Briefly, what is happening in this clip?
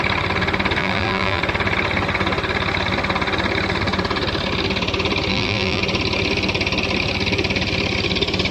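Tractor's diesel engine running at a steady speed, driving a tubewell water pump, with a constant hum.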